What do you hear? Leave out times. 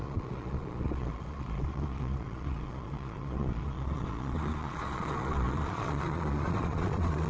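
Peterbilt 365 dump truck's diesel engine running at a steady idle.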